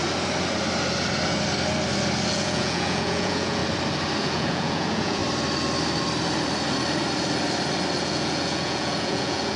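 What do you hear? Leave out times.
Hitachi Zaxis 350 LCH excavator working at close range: its diesel engine runs steadily under load, with higher whines that slowly shift in pitch.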